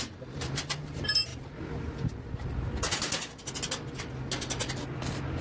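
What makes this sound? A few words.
power tool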